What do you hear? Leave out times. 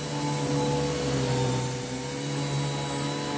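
Bissell Lift-Off Revolution Turbo upright vacuum cleaner running steadily on a carpeted rug as it is pushed back and forth.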